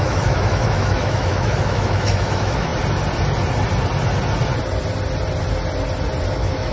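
Steady flight-deck noise of an Airbus A220 on approach: a low rumble of airflow and engines, with a faint steady hum above it.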